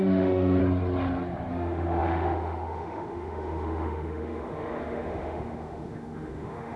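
North American OV-10 Bronco's twin turboprop engines and propellers droning in a fly-by, the note dropping in pitch in the first second or so and then fading as the aircraft flies away.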